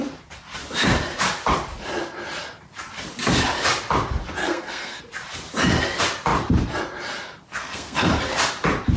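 A man breathing hard in loud puffs of effort while doing burpee-style reps on an exercise mat, with dull bumps from his body and feet on the mat. The puffs come in ones and twos about every two seconds, once per rep.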